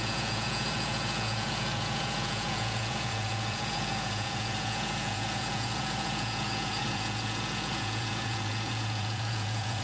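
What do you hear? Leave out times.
Supercharged 6.2-litre Hemi V8 of a 2016 Dodge Charger Hellcat idling steadily, heard up close in the open engine bay.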